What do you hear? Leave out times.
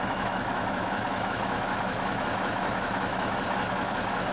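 Heavy truck-mounted crane's diesel engine running steadily under load.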